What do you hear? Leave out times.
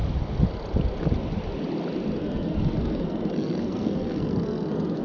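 Wind buffeting the body-worn camera's microphone as a steady rumbling noise.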